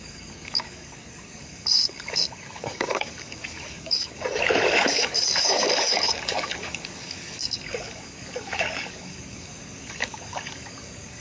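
Water splashing and churning for about two seconds near the middle: a hooked catfish thrashing at the surface of the pond while it is played on a bent casting rod. Before it come a few sharp clicks.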